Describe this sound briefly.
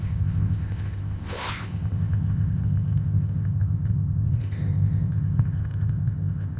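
Low, steady hum of a bass boat's electric trolling motor, stepping up and down and growing louder.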